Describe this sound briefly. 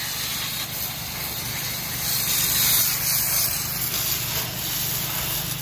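High-pressure water jet from a hose nozzle hissing and spattering over a tractor's engine and frame during a wash.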